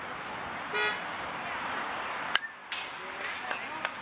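A single sharp smack about two and a half seconds in, a pitched baseball striking leather or a bat at home plate, over steady outdoor ballfield noise. A short horn-like toot sounds about a second in.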